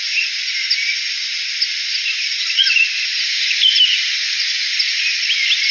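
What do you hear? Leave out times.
Outdoor ambience: birds give short, scattered chirps over a steady, high-pitched insect drone.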